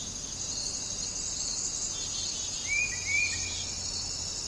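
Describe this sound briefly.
Outdoor nature ambience: crickets chirring steadily and high.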